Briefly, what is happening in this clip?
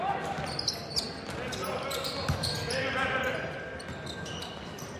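A volleyball rally in a large gym. Sharp slaps of hands hitting the ball ring out in the hall.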